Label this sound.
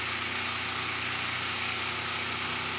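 machine hum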